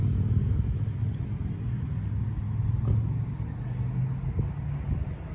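Low engine rumble of a motor vehicle, a steady hum that eases off near the end.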